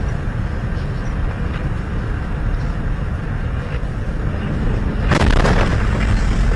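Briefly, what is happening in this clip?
Steady road and wind rumble of a vehicle driving a snow-covered highway, heard from inside the vehicle.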